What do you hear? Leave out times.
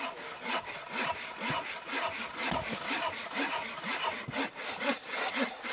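Bow saw cutting through a log with quick, even back-and-forth strokes, broken now and then by sharp axe chops into wood.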